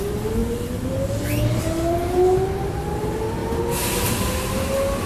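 Running sound inside the motor car of a chopper-controlled Tokyu 8590-series electric train accelerating away from a station in a subway tunnel. The traction motor whine climbs steadily in pitch as speed builds, over the low rumble of the wheels, and a rushing hiss joins about four seconds in.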